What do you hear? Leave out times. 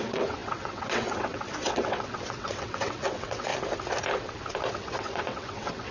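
Small plastic toys and little cardboard props being handled and set down on a wooden floor.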